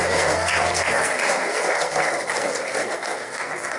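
Congregation applauding, fading away over the few seconds.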